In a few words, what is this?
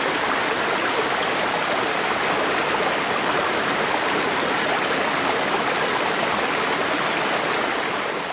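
stream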